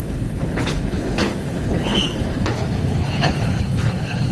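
Hi-rail truck running along jointed railway track: a steady low rumble with a sharp click every second or so as the wheels cross rail joints.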